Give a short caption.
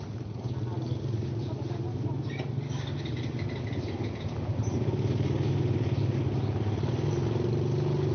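Street ambience.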